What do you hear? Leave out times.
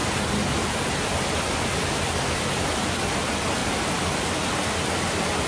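Steady, even hiss of background noise, unchanging and without distinct events.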